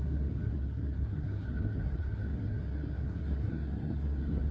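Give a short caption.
Side-by-side UTV running along a dirt trail, a steady low drone of engine and drivetrain with no change in pace.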